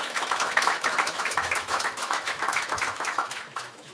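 Audience applauding: a dense patter of hand claps that swells quickly and dies away near the end.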